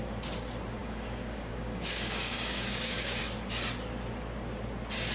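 Aerosol can of PAM cooking spray hissing onto aluminium foil: one long spray of about a second and a half, then two short spurts.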